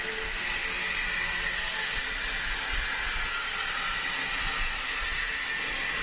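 Angle grinder running steadily under load, cutting metal exhaust pipe, with a continuous whine.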